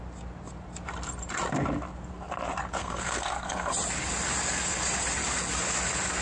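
Metal gun parts clinking and knocking as they are handled. About three and a half seconds in, a steady hiss of water spraying from a garden hose nozzle begins.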